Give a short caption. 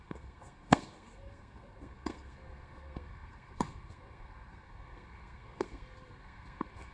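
Tennis balls struck by racquets in a baseline rally.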